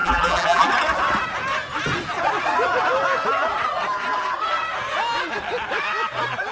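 A group of people laughing hard, many voices overlapping.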